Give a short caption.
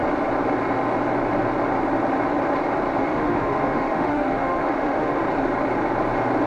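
Steady hum of running machine-shop machinery, a constant drone with several held tones and no change in speed.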